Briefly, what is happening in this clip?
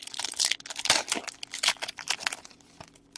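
Shiny plastic wrapper of a hockey card pack being torn open and crinkled by hand.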